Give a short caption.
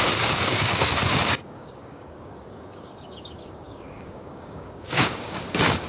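A frozen, snow-crusted tarp being shaken.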